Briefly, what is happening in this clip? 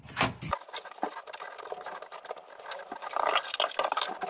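Steel trowel scraping and spreading thinset mortar on a shower wall: many quick, irregular scratching and rasping strokes that come in clusters.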